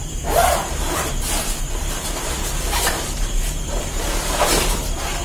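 Packaging rustling and rubbing in several short scrapes as a ring light is unwrapped and pulled out of its box, over a faint low hum.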